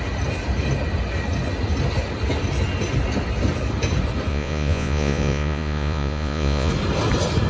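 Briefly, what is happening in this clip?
Loaded freight wagons rolling past: a steady rumble of wheels on rail with an irregular clatter of wheels over rail joints and a faint high squeal from the wheels.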